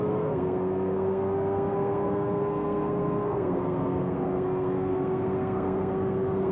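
Small-displacement race motorcycle engine running at speed, heard from on board the bike. Its pitch climbs slowly and drops sharply about half a second in and again about three and a half seconds in, as on gear changes, with a short dip and recovery near the end.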